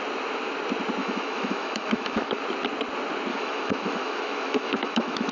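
Computer keyboard keys clicking in irregular bursts of typing, busiest about two seconds in and again toward the end, over a steady background hiss.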